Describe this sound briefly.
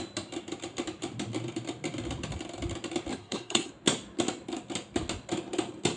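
Two Beyblade Burst spinning tops, Dynamite Belial and Vanish Fafnir, spinning together in a plastic stadium. They make a fast, continuous clatter of clicks as they knock against each other, over a steady spinning hum.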